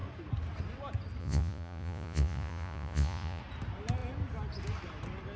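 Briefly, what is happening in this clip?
Basketballs bouncing on a hardwood gym floor, short thuds at uneven intervals with sharp clicks among them, and players' voices in the background.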